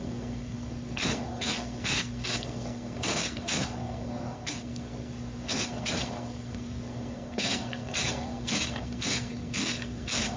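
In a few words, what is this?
spray paint can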